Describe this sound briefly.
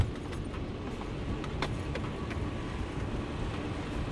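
Car driving along a dirt track: a steady low rumble of engine and tyres, with a few sharp knocks or rattles as it goes over bumps.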